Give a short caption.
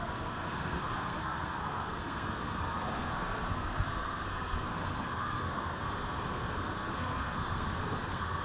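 Steady loud rush of a mountain canyon stream pouring down a rock chute into a pool, swollen to a high, fast flow by the previous day's rain.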